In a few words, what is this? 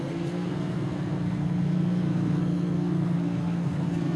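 engine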